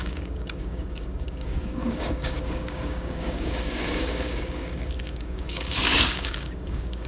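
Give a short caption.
Dry rice grains scooped up by cupped hands and poured into a bowl, measuring four double handfuls.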